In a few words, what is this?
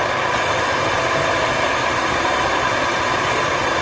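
gas torch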